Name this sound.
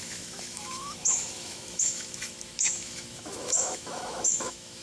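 chicken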